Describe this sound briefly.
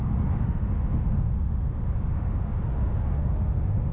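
Steady low rumble of a car driving along a road: engine, tyre and wind noise.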